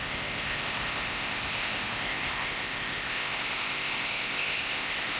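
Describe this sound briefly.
A steady, even hiss with no distinct events, strongest in the upper range.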